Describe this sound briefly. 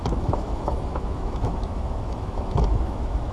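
Steady low rumble of wind and water around a fishing boat, with scattered light clicks and knocks from the angler working a baitcasting rod and reel on the deck.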